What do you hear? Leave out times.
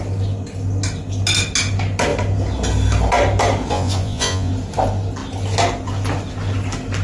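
Metal spoons and utensils clinking and scraping against metal plates and a cooking pot, with irregular sharp clicks and knocks throughout.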